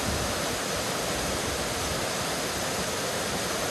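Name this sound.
waterfall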